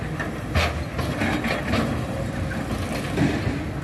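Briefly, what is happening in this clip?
Hydraulic excavator's diesel engine running steadily under load.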